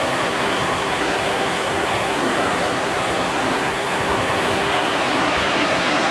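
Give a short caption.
Steady rushing of whitewater rapids, an even roar of churning river water.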